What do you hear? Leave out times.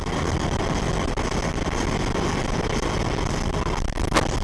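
Car driving recorded from a dashcam.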